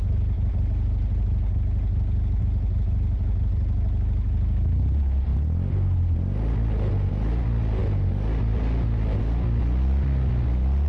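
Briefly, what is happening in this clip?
Fiat 126p's two-cylinder air-cooled engine running through a Polski Fiat 125p exhaust, heard at the tailpipe.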